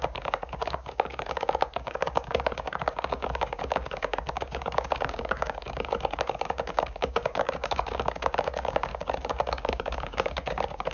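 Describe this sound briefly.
Continuous typing on an FL-Esports OG-series retro mechanical keyboard.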